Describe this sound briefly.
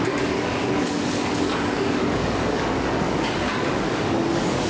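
Webster Griffin high-speed bag palletiser and its roller conveyors running: a loud, steady machine hum and rattle.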